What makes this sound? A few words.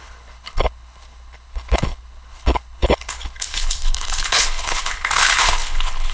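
card pack wrapper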